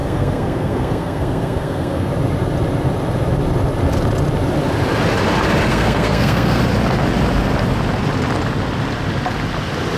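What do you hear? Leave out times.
Off-road vehicle driving along a dirt trail: steady engine and tyre noise, with wind buffeting a microphone mounted on the outside of the vehicle.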